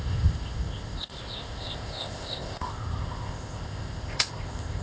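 Rural ambience: a steady high insect drone, with a quick run of about six falling chirps from a small bird about a second in. A faint falling whistle follows, then a single sharp click near the end.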